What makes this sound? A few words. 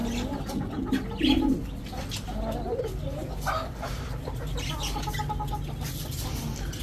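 pigeon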